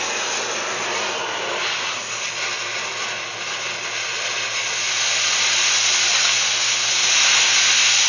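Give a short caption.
Gas cutting torch hissing steadily as it cuts through a rusty steel truck frame rail, with a steady low hum underneath.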